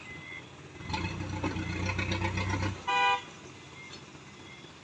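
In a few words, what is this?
road traffic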